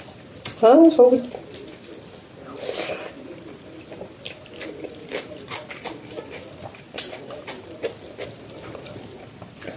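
Close-up eating sounds of a person eating rice and curry by hand: soft wet chewing and mouth clicks scattered throughout. About a second in there is a brief, louder vocal sound, and there are soft noises of fingers mixing rice on a steel plate.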